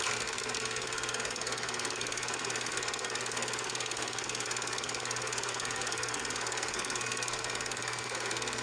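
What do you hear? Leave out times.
Cine film projector running steadily.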